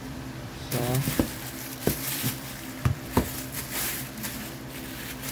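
Plastic wrapping crinkling and rustling as a dumbbell bar is handled and pulled out of its cardboard box, with four sharp knocks of the bar against the box and parts.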